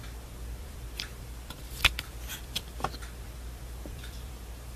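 Light clicks and scrapes of a cardboard perfume sample card being handled and turned over in the hands, the sharpest click about two seconds in, over a steady low hum.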